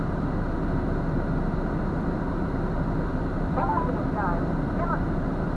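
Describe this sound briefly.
Steady low hum of a MAN truck's diesel engine idling, heard from inside the cab.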